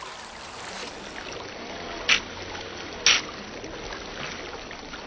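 Pro Boat SprintJet's brushed-motor jet drive running with its impeller blades broken by a pebble sucked up the intake, over the rush of a shallow stream. Two sharp clicks stand out about a second apart, near the middle.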